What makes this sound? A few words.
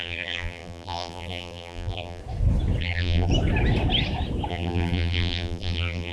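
birds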